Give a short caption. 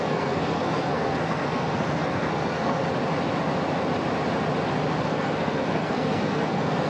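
Heavy tow truck's diesel engine and road noise while driving.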